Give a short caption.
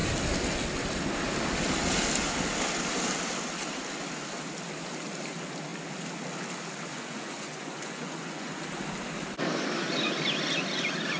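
Ocean surf washing over and around shoreline rocks in a steady wash.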